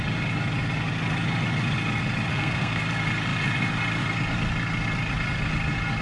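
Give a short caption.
1976 Suzuki GT185's two-stroke parallel-twin engine running under way.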